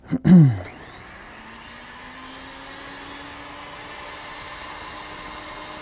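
A handheld rotary tool with a small cutter runs steadily, its motor tone creeping slowly upward in pitch as it grinds into the wooden rifle stock's tang inlet, a rising high-pitched grinding hiss. A sharp knock comes about half a second in, just before the grinding builds.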